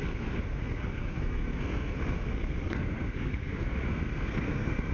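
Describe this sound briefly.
Steady wind rush on the microphone mixed with the drone of a Yamaha Ténéré 250 single-cylinder motorcycle and its tyres cruising at about 90 km/h.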